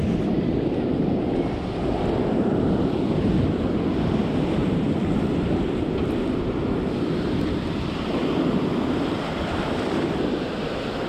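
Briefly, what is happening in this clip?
Ocean surf washing and breaking on the beach, a steady rushing noise, with wind buffeting the microphone.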